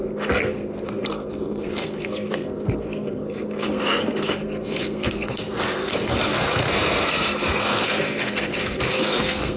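A person chewing a mouthful of Subway wrap with the mouth closed, with small wet clicks and smacks, faint throughout. A faint steady low hum sits underneath.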